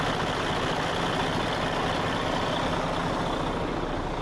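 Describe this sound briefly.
Detroit DD13 inline-six diesel in a Freightliner Cascadia idling steadily just after a start. It is running after the repair: its damaged intake and exhaust camshafts, which had put it out of timing and made a loud internal noise, have been replaced with a complete camshaft housing.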